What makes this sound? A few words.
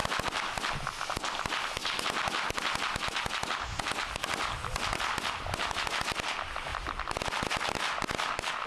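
firecrackers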